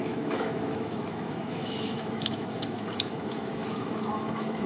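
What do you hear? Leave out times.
Steady high insect drone over low outdoor background noise.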